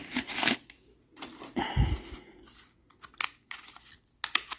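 A wax-paper pack of baseball cards being torn open and crinkled, then a few short crackles and clicks as the cards are handled.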